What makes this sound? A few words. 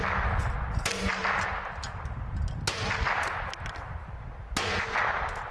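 rifle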